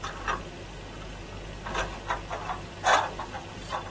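A few faint, short clicks and taps of small wooden toy pieces being handled on a peg board at a table, the sharpest about three seconds in.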